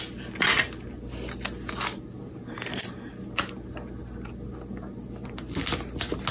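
Clear tape pulled from a desk dispenser and torn off, then pressed onto a paper envelope by gloved hands: a series of short crackly rips and taps, with a quiet stretch in the middle and another cluster near the end.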